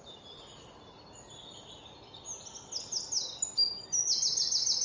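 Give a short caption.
Birds singing in three loud spells of fast, high trilled notes, over the steady high whine of insects.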